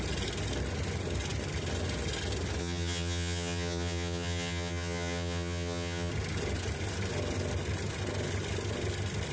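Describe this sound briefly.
The engine of a 1956 Land Rover Series runs steadily as it is driven, heard from inside the cab.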